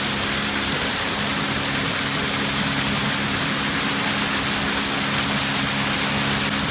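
Small boat's motor running at a steady speed, a constant low hum under an even hiss of rushing water.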